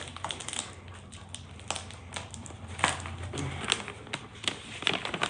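A mailed package being torn open and handled by hand: paper and packaging crinkling and rustling in short, irregular crackles.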